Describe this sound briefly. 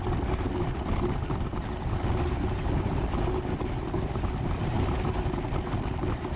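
Radio-controlled scale UTV driving over a dirt trail.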